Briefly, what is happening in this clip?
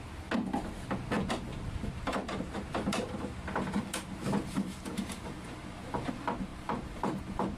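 Irregular clicks, knocks and rattles of the plastic housing and parts of a tower air cooler being taken apart by hand.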